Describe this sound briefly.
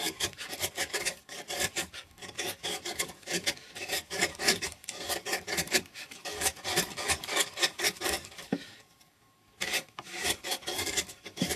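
Wide woodcarving gouge pushed by hand through a block of wood in quick, short cuts, shaving after shaving, as the ridged surface is smoothed into a level plane.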